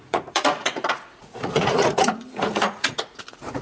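Irregular clicking, clatter and rattling of trim, clips and fittings being worked loose and pulled out while a car's interior is stripped.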